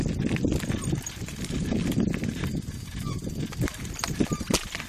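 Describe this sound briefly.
Bicycle rolling downhill on a rough gravel track: tyres crunching.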